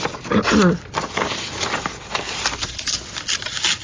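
Paper handling: a printed sheet and an envelope rustling and crinkling as they are laid together and pressed flat by hand, with a run of short crisp rubs and taps. A brief low vocal murmur under a second in.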